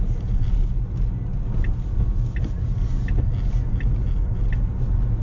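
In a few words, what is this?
car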